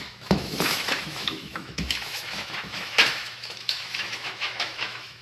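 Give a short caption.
Cats play-fighting on loose sheets of white packing material: scrabbling and rustling with scattered clicks.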